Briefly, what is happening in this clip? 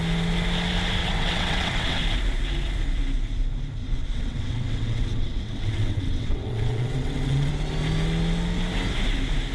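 MINI Cooper S R52 convertible's supercharged four-cylinder engine driven hard. Its pitch climbs several times and drops back, over a steady rushing noise.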